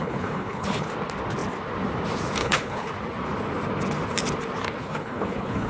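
Pages of a paper magazine being turned by hand: several short, crisp paper rustles, the sharpest a little under two and a half seconds in, over steady background noise.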